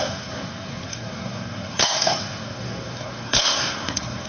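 Three air rifle shots, each a sharp crack: about two seconds in, about three and a half seconds in, and near the end. The pellets strike a tin can, and a short ring follows the first shot.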